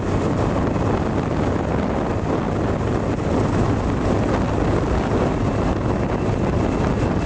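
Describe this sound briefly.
Motorcycle riding at a steady cruising speed: steady wind rushing over the microphone, mixed with the engine's even running.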